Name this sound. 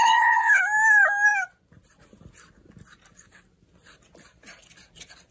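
cat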